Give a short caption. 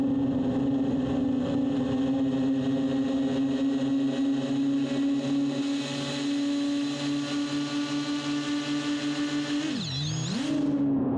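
Quadcopter drone's motors and propellers humming at a steady pitch, heard close up from the drone's own camera.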